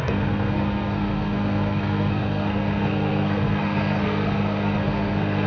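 A hot air gun starts with a faint click about a third of a second in, then its blower runs with a steady, even hum. It is heating the new USB charging port to solder it onto the phone's charging board.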